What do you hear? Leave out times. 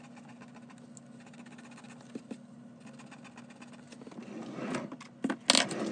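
Graphite pencil sketching on paper, faint scratching strokes over a steady low hum.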